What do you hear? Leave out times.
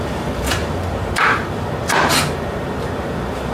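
Chef's knife slicing red bell pepper into thin strips on a wooden cutting board: irregular sharp knocks of the blade striking the board.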